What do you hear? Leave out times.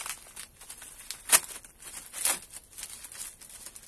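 Plastic packaging of Charm sanitary pads crinkling and tearing as it is opened, with irregular crackles and several sharper, louder rips and snaps.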